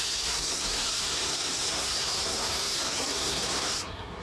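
Compressed-air gravity-feed paint spray gun hissing steadily as it sprays a coat of paint. The trigger is let off for a moment about four seconds in, then the hiss starts again.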